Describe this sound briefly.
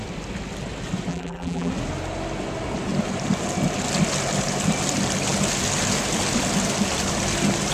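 Motorboat engine running low.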